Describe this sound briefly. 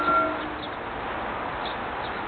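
Steady outdoor background noise on an open ballfield.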